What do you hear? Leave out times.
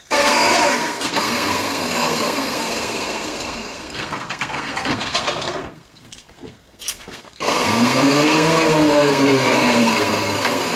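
A power saw's electric motor working on hanging beef carcasses.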